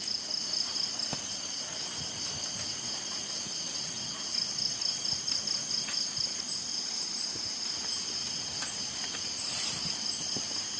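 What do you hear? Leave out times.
Several insects chirring steadily at different high pitches, one with a fast pulsing trill that drops out now and then, with a few sharp clicks along the way.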